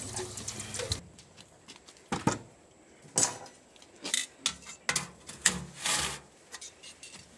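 Tap water running into a steel sink for about a second, stopping suddenly. Then a string of sharp metallic clinks and scrapes from metal tongs handling a metal baking pan.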